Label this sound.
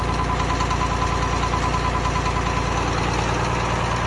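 tractor engine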